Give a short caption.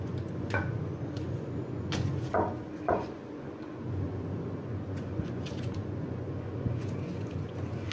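Homemade concrete weight plates being handled, with a few short hard knocks and taps as they are touched and lifted.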